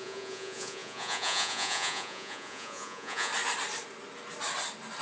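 Small dog wrestling a plush toy on a carpet: soft scuffling and rustling of fur, fabric and paws, coming in several short spells.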